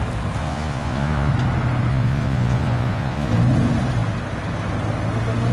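Lowered GMC Sierra pickup's engine running as the truck rolls slowly past, a steady low note that swells briefly a little past halfway.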